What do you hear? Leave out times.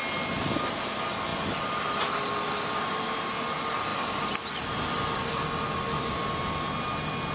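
Chevrolet Silverado 3500HD dump truck running while its hydraulic dump bed goes down, a steady mechanical drone with a thin whine.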